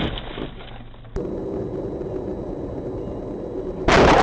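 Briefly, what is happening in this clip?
Vehicle collision sounds in dashcam audio.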